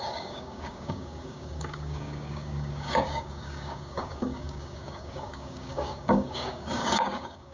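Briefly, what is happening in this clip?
Knife chopping chicken on a cutting board.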